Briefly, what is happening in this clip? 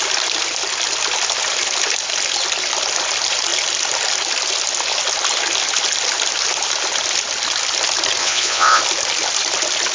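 Steady trickle of water in a garden pond, with ducks quacking.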